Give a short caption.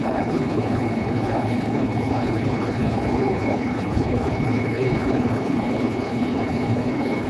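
Electric regional trains standing at a platform, their onboard equipment running.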